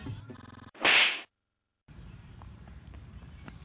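A single loud, sharp slap across the face about a second in.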